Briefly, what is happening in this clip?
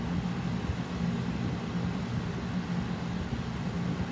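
Steady low hum with an even hiss underneath, unchanging throughout: room background noise from a running appliance such as a fan or air conditioner.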